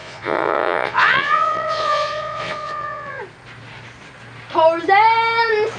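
Two long drawn-out meows. The first is held for over two seconds and falls away at the end; the second is shorter, near the end. They are preceded by two short breathy, hiss-like bursts.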